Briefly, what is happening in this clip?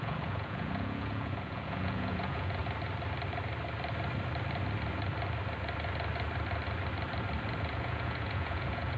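A vehicle's engine idling steadily up close, a constant low running sound that barely changes.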